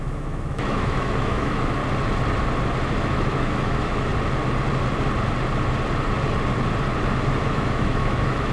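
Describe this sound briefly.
Noiseblocker NB-eLoop X B14-P 140 mm fan on a radiator.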